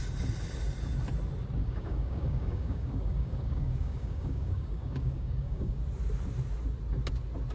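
Steady low rumble and wind noise on a phone microphone as vehicles move through heavy rain and flood water on a road. A few sharp clicks come in the second half.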